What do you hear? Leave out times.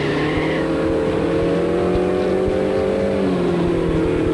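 Race-car engine sound laid over toy-car racing footage, a steady engine note creeping slowly up in pitch.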